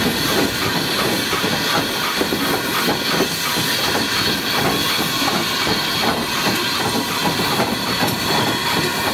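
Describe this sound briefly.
Industrial saddle tank steam locomotive on the move: steady hissing steam and exhaust beats mixed with the clatter of the train's wheels on the rails.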